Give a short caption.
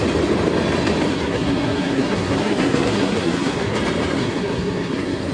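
Freight train's covered hopper and tank cars rolling past at speed: a steady, loud rolling noise of steel wheels on the rails.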